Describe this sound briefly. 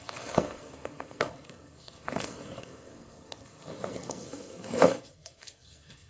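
Sand-and-cement chunks crumbling and falling into a plastic tub: about five crunchy impacts with a gritty hiss of falling powder between them.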